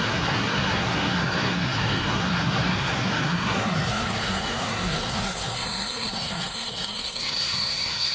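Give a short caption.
Covered freight wagons of a long freight train rolling past close by, a steady rumble of wheels on rail.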